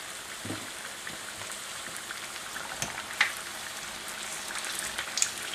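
Lumpia deep-frying in a pot of oil: a steady sizzle with scattered small pops and crackles, and one louder pop about three and a half seconds in.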